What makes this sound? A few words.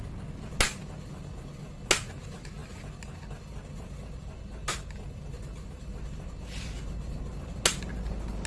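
laptop casing clips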